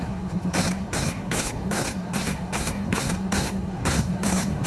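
Rapid back-and-forth scraping strokes of a hand tool across the steel of a pair of hot fitting tongs, about two and a half strokes a second, starting just under a second in: the tongs are being cleaned up to take out the rasp marks. A low steady hum runs underneath.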